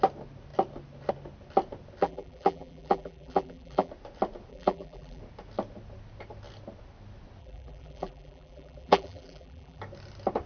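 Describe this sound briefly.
A screwdriver turning a screw in the mower's deck cover.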